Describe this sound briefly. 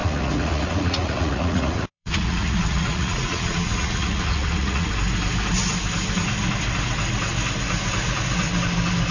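A vehicle engine idling.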